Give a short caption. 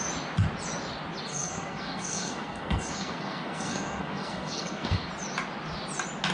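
Four-way ratcheting spanner clicking in quick runs as the propeller hub bolts are snugged up by hand, not yet torqued.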